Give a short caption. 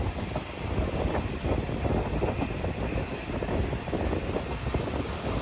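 Train running along the track, heard from an open-air carriage: a steady rumble of wheels on rails with frequent irregular clacks and knocks.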